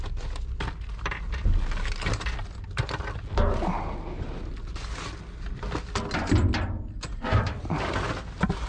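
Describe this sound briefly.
Rummaging through dumpster trash: a string of thuds, knocks and rattles as items are moved and dropped, with rustling in between.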